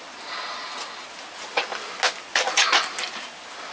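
Chicken wire being handled and bent, giving a quick run of about half a dozen sharp clicks and ticks around the middle, one of them much louder than the rest.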